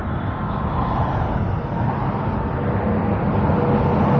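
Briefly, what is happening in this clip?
Highway traffic passing on the bridge roadway.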